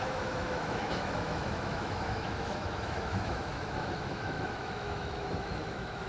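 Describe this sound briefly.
Cabin running sound of an Osaka Municipal Subway Series 10 train on the underground Midosuji Line: a steady rumble of wheels on rail, getting gradually quieter.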